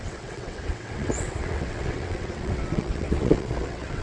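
Low, steady outdoor background rumble, with a few faint soft ticks and a brief high chirp just over a second in.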